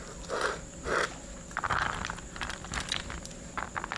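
A steel ladle scraping and scooping cooked tamarind rice in a pressure cooker, several short scrapes with a sharp knock about two seconds in, then clumps of rice dropping onto a banana leaf near the end.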